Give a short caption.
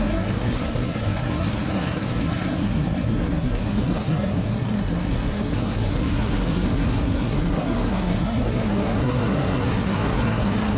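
Vintage Vespa scooter engine running under way, with steady road and wind noise.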